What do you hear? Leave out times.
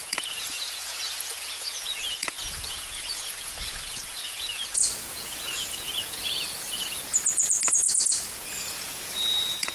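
Birds chirping over a faint steady outdoor hiss.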